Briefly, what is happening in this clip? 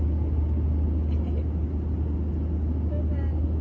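Steady low drone of an airliner cabin.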